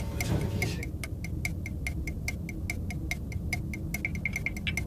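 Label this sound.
ticking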